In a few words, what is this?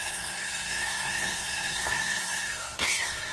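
quadcopter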